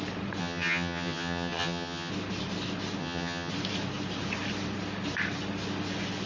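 Raw eggs being cracked open into a glass bowl: a few short sharp taps and shell cracks, the loudest about one and a half seconds in, over a steady low hum.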